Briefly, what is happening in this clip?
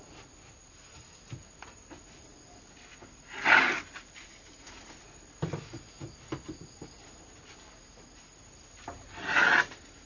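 A steady high-pitched drone of insects, with scattered knocks and scrapes of wooden planks and a pole against a bamboo floor frame.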